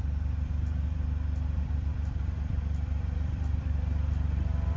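2007 MerCruiser 8.1 Horizon V8 engine running steadily. It is rattling and missing, a sign of the detonated number-one piston.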